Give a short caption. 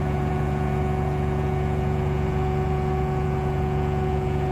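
Self-propelled orchard air-blast mist sprayer running steadily, its engine and spray blower holding one constant, unchanging pitch while it sends out a cloud of spray mist.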